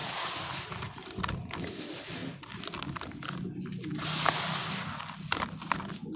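Hands crumbling and sifting dry, dusty clumps of ash in a plastic tub: continuous gritty crunching and rustling with small crackles, loudest near the start and again around the middle.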